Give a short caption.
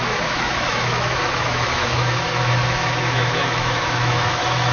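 Tractor's diesel engine running steadily at low revs.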